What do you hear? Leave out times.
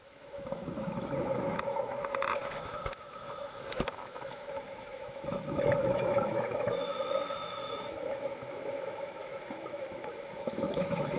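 Scuba regulator underwater, a diver's breathing.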